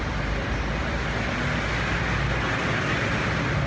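Street traffic noise: a steady engine rumble with a passing vehicle that swells a little louder about two to three seconds in.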